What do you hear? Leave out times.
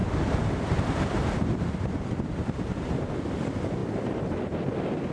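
Strong wind buffeting the microphone in gusts, over the steady wash of surf breaking on a sandy beach.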